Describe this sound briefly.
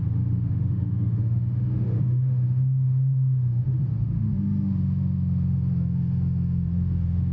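A car engine idles loudly and steadily.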